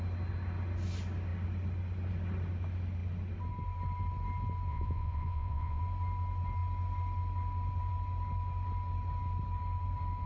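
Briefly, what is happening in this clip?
VIA Rail F40PH diesel locomotive running steadily beside the platform, a constant low engine hum.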